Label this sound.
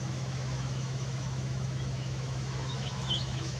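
bird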